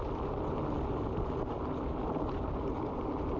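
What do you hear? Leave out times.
Fat bike rolling on a dirt trail: a steady drone from the wide tyres, with wind noise on the microphone.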